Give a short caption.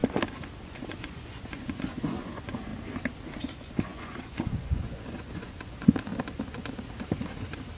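Hands working on a cardboard box and its string trigger: low rustling and scraping of cardboard, with scattered light clicks and taps.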